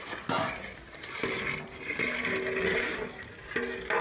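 Long wooden paddle stirring a large metal cooking pot of hot liquid, knocking against the pot several times, with each knock followed by a brief ringing tone from the metal, over sloshing liquid.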